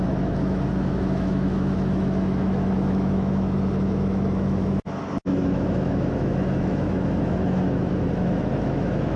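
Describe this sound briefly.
Riding lawn mower engine running steadily under load while cutting grass.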